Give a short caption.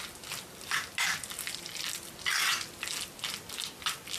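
A fork scraping and tapping in an enamel bowl as food is mixed by hand, in irregular strokes.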